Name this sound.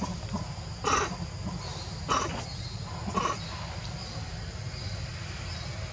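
animal call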